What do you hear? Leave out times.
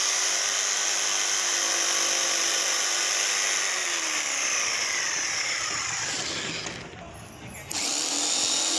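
Bosch jigsaw cutting fibreboard, its motor pitch sagging and recovering as the blade loads in the cut.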